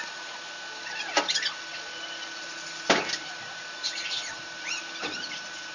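Felt-tip pen squeaking and scratching over cardboard in short colouring strokes, with a few taps, the sharpest about two and a half seconds in. A faint steady high whine runs underneath.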